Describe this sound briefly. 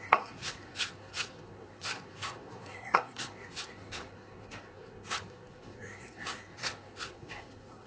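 Chef's knife chopping fresh parsley on a wooden cutting board.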